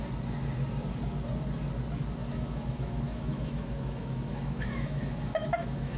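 Hairdressing shears cutting through a thick lock of long hair: a few short, crisp metallic snips a little before the end, over a steady low room hum.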